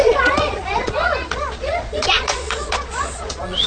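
A crowd of children shouting and calling over one another, many high voices overlapping, with a few sharp clicks among them.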